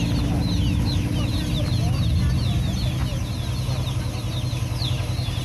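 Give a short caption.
Chickens peeping: a dense, unbroken stream of short, high, falling peeps, with a low rumble underneath.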